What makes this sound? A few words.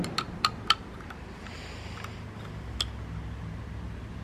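tool handling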